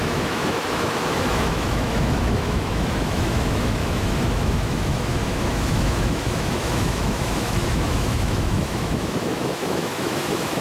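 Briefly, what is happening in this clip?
Wind rushing over the microphone on the outer deck of a ferry under way, over the steady rush of the ship and its wash.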